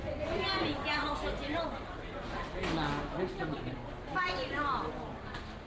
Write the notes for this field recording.
Walking through the market, Traffic sound